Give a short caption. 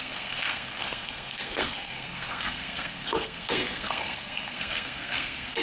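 Slotted metal spatula stirring and tossing macaroni in tomato sauce in a metal pan.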